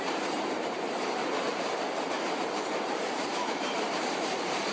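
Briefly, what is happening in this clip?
Vintage R1–R9 'Arnine' subway car under way, heard from inside the car: a loud, steady running noise of steel wheels on the rails that does not let up.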